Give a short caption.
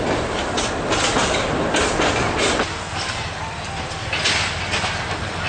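A passenger train running on the rails, with irregular clicks and knocks over a steady rumble.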